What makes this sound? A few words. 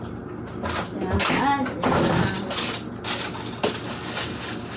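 cupboard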